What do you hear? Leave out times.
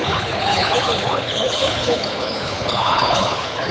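Basketball game sounds in a gym: the ball bouncing on the hardwood floor amid players' and spectators' voices, all echoing in the large hall.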